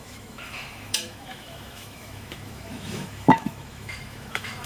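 Metal spoon scooping cooked rice in a large metal pot, with a sharp clink against the pot about a second in and a louder one about three and a half seconds in, plus a few lighter taps near the end.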